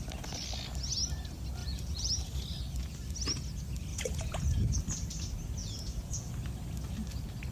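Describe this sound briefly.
Birds chirping, with many short, high, falling chirps repeating throughout, over a low steady rumble.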